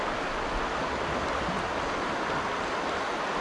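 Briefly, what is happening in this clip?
A large, fast-flowing stream rushing steadily.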